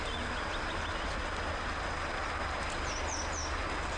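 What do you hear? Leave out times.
Steady rushing of a small creek, with a low wind rumble on the microphone.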